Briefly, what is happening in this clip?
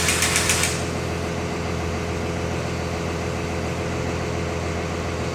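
Hyundai HX220AL excavator's diesel engine idling steadily, with a power grease gun running at the same time as grease is pumped into a fitting on the stick.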